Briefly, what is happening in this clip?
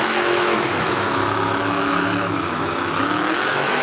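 Grave Digger monster truck's supercharged V8 revving up and down as it drives.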